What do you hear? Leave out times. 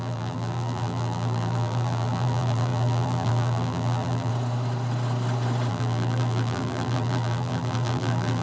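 Drill press running at its lowest speed, its motor giving a steady hum while an old drill bit bores a hole into hard maple.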